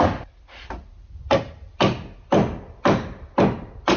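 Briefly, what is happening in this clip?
Hammer driving nails into wooden roof decking boards.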